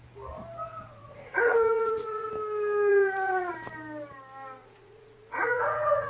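Alaskan Malamute howling, played through a TV speaker: a short rising call, then a long howl that slowly falls in pitch, and a second long howl starting near the end.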